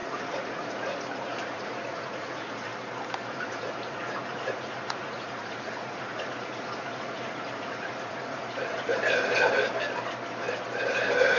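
Aquarium water trickling steadily from a slow airline-tubing siphon into a bucket of fish being acclimated, with louder patches of sound near the end.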